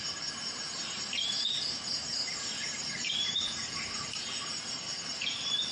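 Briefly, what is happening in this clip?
Insects chirping steadily in a high, pulsing drone.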